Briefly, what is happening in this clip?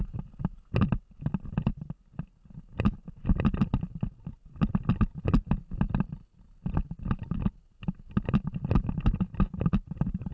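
Action camera jolted hard over a rough dirt trail: an irregular stream of knocks and rattles over a low rumble.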